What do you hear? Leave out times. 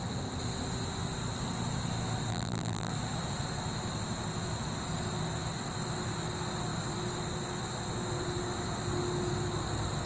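Steady outdoor background: a low rumble of machinery or distant traffic under a continuous high insect chorus at two pitches.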